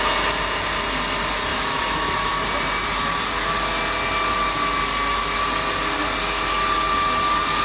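Nuna Ultimate 7 cordless wet-and-dry floor cleaner running steadily on a tile floor, its suction motor and spinning roller brush giving a steady whine over a rushing hiss as it picks up spilled grains.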